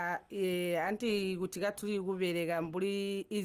We are at Intale fishing camp at Binga harbour with Mugande, Zubo’s project manager. It’s not very often that the fishing rig is harboured here. We take the opportunity to visit the rig and the two members of the Bbindawuko Banakazi Coop who are fishing on the Lake over this month, Violet Mwinde and Lucie Mungombe. Once Mugande is done with the interview, the two women are keen to take the mic in their own hands and spontaneously record interviews with each other on their working experience as women fishing team on Lake Kariba. (Bbindawuko Banakazi means business women in the local language ChiTonga)
find the complete set of recordings including summary translations in English archived here:
11 October, ~16:00